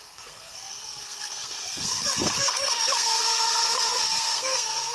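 Small RC mono racing boat's Tenshock brushless electric motor and propeller running at full throttle: a high whine that climbs in pitch and grows louder over the first two seconds, then holds steady with slight wavers. A few low thuds come about two seconds in.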